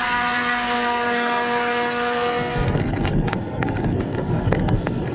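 A steady hum with a whine in it and a wind-like rush for about three seconds. Then a vehicle ploughs through deep floodwater: a low rumble with splashing spray and scattered sharp ticks.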